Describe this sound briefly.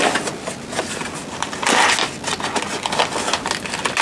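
A small cardboard box being opened and handled: a few short scraping, crinkling rustles of cardboard and packing.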